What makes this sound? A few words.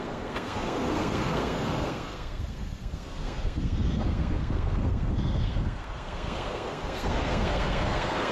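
ocean waves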